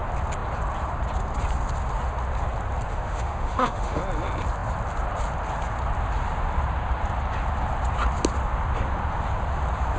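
Dogs running and playing on grass, with one short, wavering dog whine about three and a half seconds in and a sharp click later on, over a steady low rumble on the microphone.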